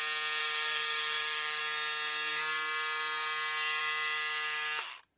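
Pink Power electric cordless scissors running steadily as they cut through one layer of cotton broadcloth: a loud, buzzy motor whine with a hiss over it. It shifts slightly about halfway through and cuts off suddenly near the end.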